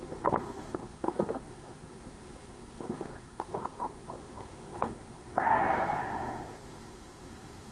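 Sharp plastic clicks and small rattles of a bait box being opened and picked through for a fresh maggot, with a loud snap about five seconds in. A short breathy noise lasting about a second follows it.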